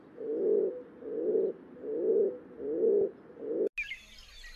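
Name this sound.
birds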